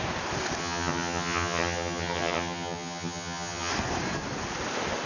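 Sea waves washing and splashing in shallow surf, with wind buffeting the microphone in a steady, gusting rumble.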